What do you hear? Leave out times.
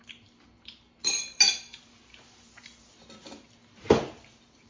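Metal spoon and chopsticks clinking and scraping against a stainless steel bowl in short irregular strokes.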